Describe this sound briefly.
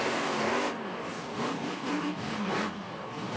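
Maximum Destruction monster truck's supercharged V8 engine revving hard, its pitch sweeping up and down again and again through a freestyle run.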